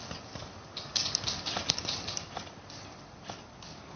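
Airsoft gunfire heard from a distance: an irregular run of sharp snapping clicks about a second in, lasting about a second and a half, then a few fainter ticks.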